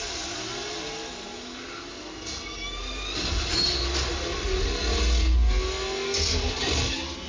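Movie soundtrack of a car-race scene played on a home theater speaker system: several car engines revving in rising and falling pitches, with a heavy bass rumble about four and a half seconds in and sharp crashes after it.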